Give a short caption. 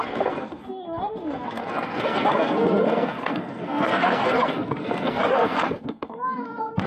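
A child's voice talking and vocalizing almost continuously in play.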